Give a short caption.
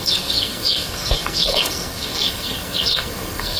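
Rural outdoor ambience.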